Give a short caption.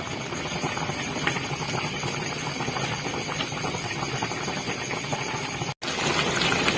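Chicken pieces simmering in a spiced sauce in a steel wok, bubbling steadily. After a cut.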